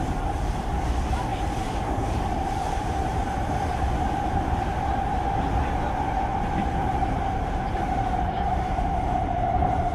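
Kawasaki C151 MRT train heard from inside the carriage in a tunnel: a steady low rumble of wheels on track under a clear, steady whine, as the train slows on the approach to a station. The whine drops a little in pitch near the end.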